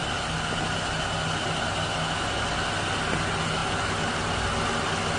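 Steady hum and hiss of a running machine, unchanging throughout.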